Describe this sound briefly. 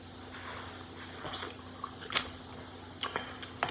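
Close-up eating sounds of seafood boil eaten by hand: scattered wet smacks, chewing and small clicks from picking through saucy crab, crawfish and shells.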